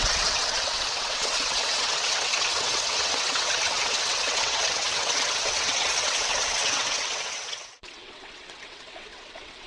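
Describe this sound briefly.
Small brook running over stones, a steady rush and splash of water.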